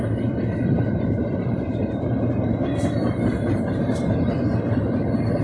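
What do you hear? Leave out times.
Double-stack container freight train rolling past: the steady noise of the well cars' wheels running on the rails.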